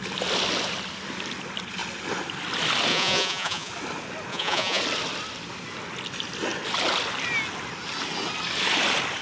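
Shallow waves washing in over sand, the rush of water swelling and fading about every two seconds.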